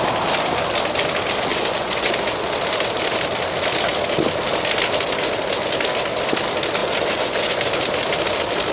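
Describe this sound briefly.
Light rain pattering steadily, a soft hiss full of fine crackles.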